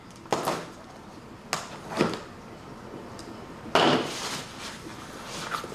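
Small cardboard shipping box being opened by hand: short scrapes and rustles of cardboard flaps and tape about a half, one and a half and two seconds in, and a longer, louder rustle about three and a half seconds in.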